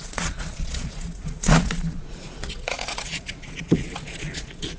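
Close-miked tearing of roti by hand: a run of crackling and rustling tears and small clicks. Near the end a piece of roti is dipped into a bowl of curry.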